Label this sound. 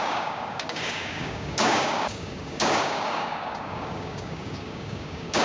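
pistol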